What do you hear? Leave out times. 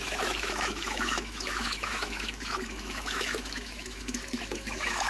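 Diluted fluke treatment poured in a steady stream from a plastic watering can, splashing into pond water.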